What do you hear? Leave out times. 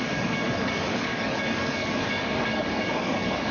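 Empty intermodal well cars of a freight train rolling steadily past: continuous wheel-on-rail noise, with a steady high-pitched ring throughout.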